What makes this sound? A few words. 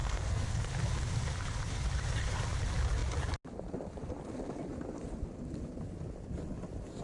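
sled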